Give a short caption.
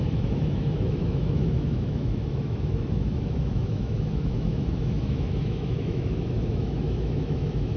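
Tunnel car wash dryer blowers running, a loud steady roar of rushing air heard from inside the car.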